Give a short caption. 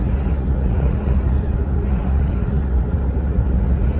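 Car cabin sound heard from inside.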